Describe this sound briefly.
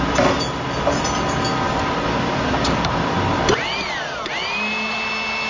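Metal knocks and clanks over a low hum.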